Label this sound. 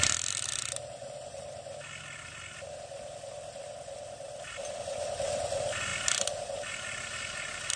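toy excavator motor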